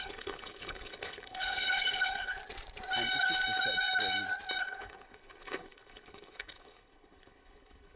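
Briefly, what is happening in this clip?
Bicycle brakes squealing under braking down a steep loose-gravel descent.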